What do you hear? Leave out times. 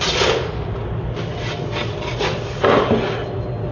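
Wooden boards and a plywood table saw sled being handled, with scattered knocks and sliding.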